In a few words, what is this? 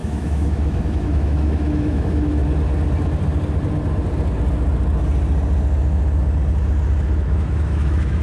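freight train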